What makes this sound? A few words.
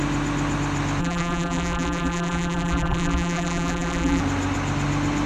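crane engine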